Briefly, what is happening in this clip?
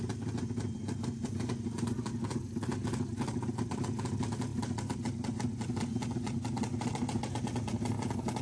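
Suzuki Satria FU drag bike's single-cylinder four-stroke engine running steadily at idle, a fast, even pulse with no revving.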